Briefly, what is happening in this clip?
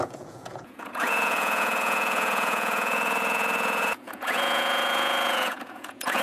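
Electric sewing machine stitching a straight seam through lightweight cotton.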